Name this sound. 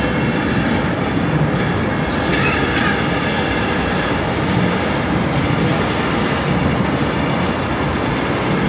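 machinery hum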